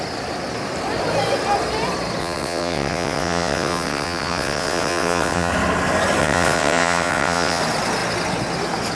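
Road traffic: cars driving past on the road, one passing closer and louder about five and a half to six and a half seconds in, with indistinct voices of people talking in the background.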